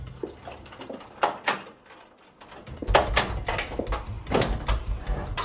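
Door sounds: a run of sharp knocks and clicks, sparse at first, then busier and crisper from about two and a half seconds in, as a glass-panelled door is worked and opened.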